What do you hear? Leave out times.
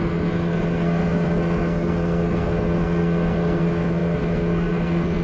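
Motorboat engine running under way at a steady, unchanging speed: a constant pitched hum.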